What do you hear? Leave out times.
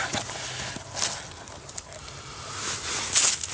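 Irregular rustling and crunching of dry, snow-dusted leaf litter and jacket fabric as tinder is handled and laid on the forest floor.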